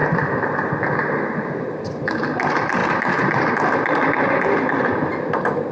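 A run of about a dozen sharp, irregular taps, starting about two seconds in and stopping a second before the end, over a steady hall hum.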